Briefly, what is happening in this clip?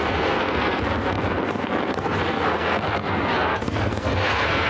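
Fireworks finale: a dense, unbroken barrage of aerial shell bursts, bang after bang overlapping over a continuous low rumble, as the display's closing salvo goes off.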